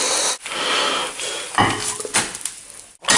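A fried egg sizzling in oil in a frying pan, heard in several short choppy bursts with brief breaks between them. The loudest burst comes near the end.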